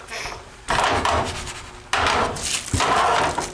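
Plastic wrappers of individually wrapped cheese slices crinkling in loud bursts as the slices are peeled out, with a sigh at the start.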